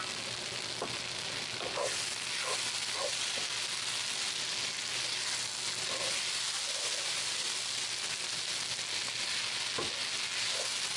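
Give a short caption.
Sliced onions sizzling as they fry in olive oil until browned, stirred with a wooden spoon that now and then scrapes and knocks against the pan.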